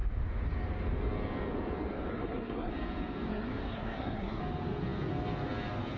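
Four-engined Airbus A340 airliner's jet engines running at takeoff power as it climbs out overhead: a loud, steady jet roar with a faint whine of the engine fans running through it.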